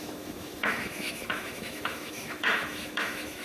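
Chalk writing on a chalkboard: short, sharp taps and scratches of the chalk strokes, about five of them at uneven intervals, the loudest a little before two and a half seconds in.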